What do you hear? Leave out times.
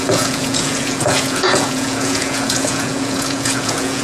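Gloved hand squishing and mixing wet ground pork meatball mixture in a stainless steel bowl, with a few sharp taps of the hand against the bowl.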